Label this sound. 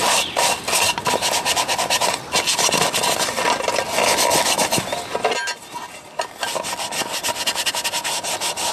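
pot scrubbing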